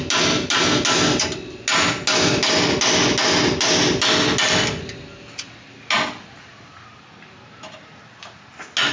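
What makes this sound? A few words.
hammer and chisel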